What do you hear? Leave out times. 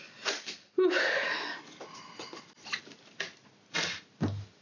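Hard plastic cover pieces of a RoboRock S50 robot vacuum being handled: a run of clicks, knocks and clatter as a top cover piece is lifted off and set down.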